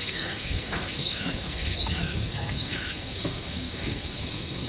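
A steady, high-pitched insect chorus drones without a break, with a low rumble underneath.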